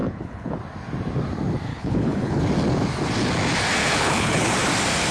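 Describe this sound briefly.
Lumo Class 803 electric train passing at high speed.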